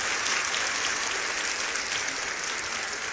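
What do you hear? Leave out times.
Applause: many hands clapping in a dense, even patter that slowly fades.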